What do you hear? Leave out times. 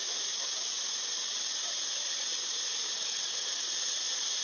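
Forest insect chorus.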